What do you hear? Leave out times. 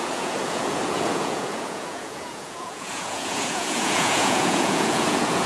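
Sea surf breaking and washing up over sand.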